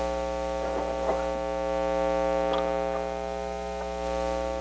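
Steady electrical mains hum from a switched-on amplifier, a low buzz with many overtones, with a few faint clicks and ticks.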